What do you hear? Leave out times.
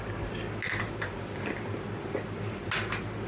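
Dishes and cutlery clinking now and then, about a dozen sharp, irregularly spaced clinks over a steady low hum.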